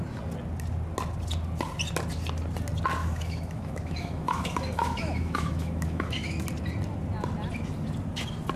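Pickleball paddles hitting plastic balls on nearby courts: irregular sharp pops at uneven spacing, sometimes several close together, over a steady low hum.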